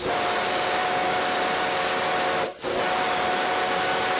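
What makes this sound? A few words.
steam locomotive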